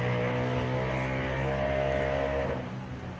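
A steady engine hum, typical of a motor vehicle running, that fades out about two and a half seconds in.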